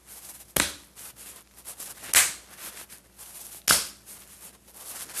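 Open palms slapping the body, one hand on the opposite shoulder and the other near the ribs: four sharp slaps about a second and a half apart.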